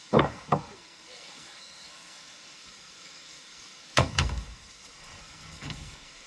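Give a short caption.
Freshly milled wooden boards being dropped and stacked onto a lumber pile: a series of sharp wooden clunks and clatters at irregular intervals.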